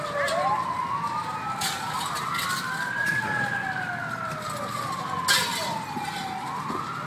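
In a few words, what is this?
siren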